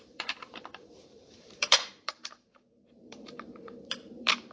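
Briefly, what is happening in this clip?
Scattered sharp clicks, knocks and clatters of metal and plastic as a chainsaw is stripped by hand, its sprocket cover, guide bar and chain being taken off. The clicks come at irregular intervals over a low steady background noise.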